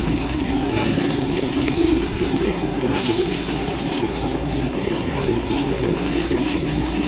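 Steady sound of a fishing boat at sea: a constant engine hum under the noise of water rushing and splashing.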